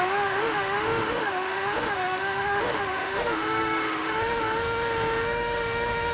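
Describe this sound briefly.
Speedcar Xtreme race car's high-revving engine heard from inside the cockpit, pulling hard and revving up and down through the gears.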